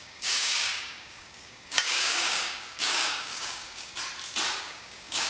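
Handling noise: about five short scraping rustles, each under a second, as the grass catcher's parts are moved about and the hand-held camera is shifted.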